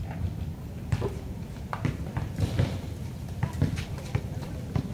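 Badminton rally: a string of sharp knocks from rackets striking the shuttlecock, mixed with footsteps on the court.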